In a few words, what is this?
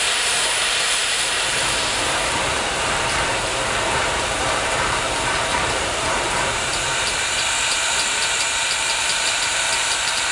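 steam locomotive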